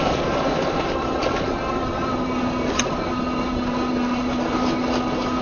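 Aventon Aventure fat-tire electric bike riding through snow: a steady hum and whine from its electric drive motor over the even rushing noise of the fat tyres on snow. The lower hum grows stronger about one and a half seconds in.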